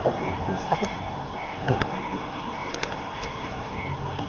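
Night insects calling: a cricket's short high chirp repeating evenly a little under twice a second over a steady high trill, with a few faint clicks.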